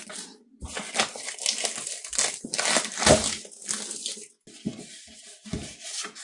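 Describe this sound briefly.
Packaging being torn open and crinkled by hand, in repeated bursts of tearing and rustling with short pauses between.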